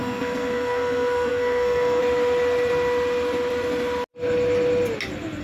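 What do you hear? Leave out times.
Home UPS inverter running with a steady high electrical hum.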